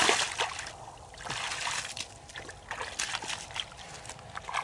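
Bare feet kicking and splashing through shallow muddy water, loudest at the start with a second splash about one and a half seconds in, then smaller wet steps across soft mud.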